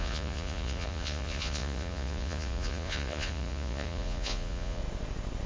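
A steady low hum with scattered, irregular faint clicks and ticks over it; the hum takes on a fluttering pulse about four and a half seconds in.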